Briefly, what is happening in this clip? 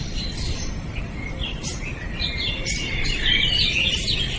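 Many small birds chirping and twittering at once, a dense run of quick high chirps.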